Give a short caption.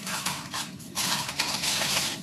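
Aluminium foil crinkling and crackling as hands press and tighten it over the rim of a bowl, in many short irregular rustles, with a faint steady hum underneath.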